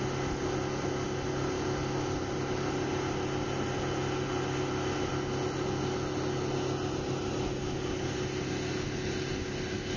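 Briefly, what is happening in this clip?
Outboard motor of a small boat running steadily at speed, with the rush of water along the hull.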